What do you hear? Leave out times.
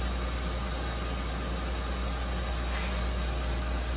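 Doosan Puma TT1800SY CNC turning center running.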